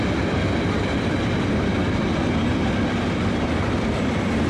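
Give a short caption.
Container wagons of a freight train rolling past at speed close by.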